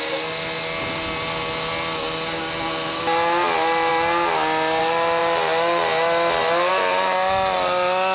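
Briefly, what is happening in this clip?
Homelite chainsaw cutting into the wooden hull of an old fishing boat as it is broken up. The engine note wavers and shifts as the saw works in the cut.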